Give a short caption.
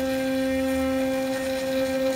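Sonicare sonic electric toothbrush running while brushing teeth.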